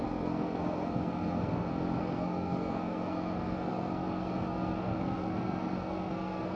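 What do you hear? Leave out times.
BMW G 310 R's single-cylinder engine through its stock Euro 5 exhaust, running at a steady cruise under the rush of riding wind.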